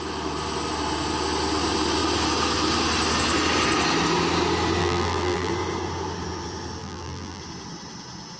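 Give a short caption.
Heavy diesel truck approaching and passing.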